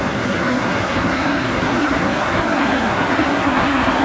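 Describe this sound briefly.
Steam jetting from an ausol, a geothermal fumarole.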